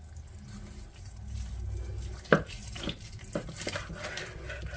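Knife slicing through a cooked prime rib roast on a wooden cutting board: faint cutting noise with a few sharp taps from about halfway through.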